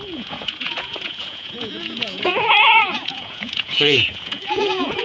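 A herd of goats bleating repeatedly as they move past, several overlapping calls with the loudest about two and a half seconds in.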